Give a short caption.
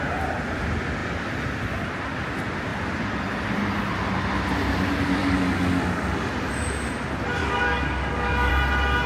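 City road traffic: a steady wash of passing vehicles with a low rumble.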